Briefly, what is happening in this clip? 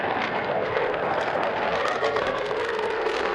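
Mitsubishi F-15J fighter flying display manoeuvres overhead: loud, continuous jet noise from its twin turbofan engines.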